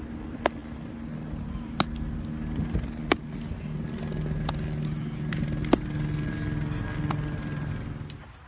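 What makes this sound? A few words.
baseball glove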